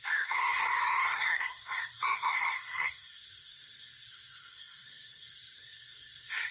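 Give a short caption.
Caged red junglefowl decoy roosters crowing in turn.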